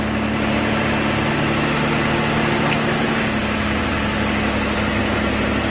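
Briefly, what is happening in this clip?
Chrysler 727 TorqueFlite automatic transmission with a forward-pattern manual valve body running on a transmission dyno during a test pull.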